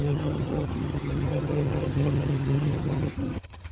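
Gas string trimmer engine running steadily at high speed while edging overgrown grass along a concrete driveway. The sound stops abruptly about three and a half seconds in.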